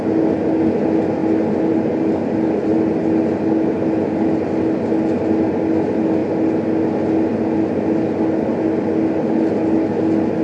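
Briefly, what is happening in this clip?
Cooling fan of an HP 8568B spectrum analyzer running: a steady hum with one held low tone.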